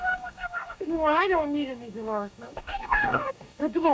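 A puppeteer's voice making wordless, whiny nonsense cries in place of speech, cat-like calls that glide up and down in pitch, the longest falling slowly about a second in.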